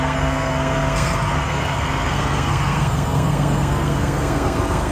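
A 2012 International truck's diesel engine running steadily, working the hydraulic hoist that raises the chipper dump box.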